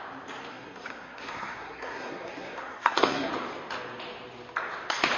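Table tennis rally: the ball clicks back and forth off the rubber paddles and the table in quick succession, with a few sharper, louder hits about halfway through and near the end.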